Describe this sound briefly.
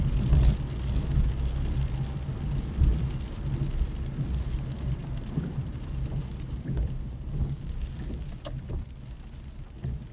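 A car driving on a rain-wet road, heard from inside the cabin: a steady engine hum and tyre and road noise, with rain.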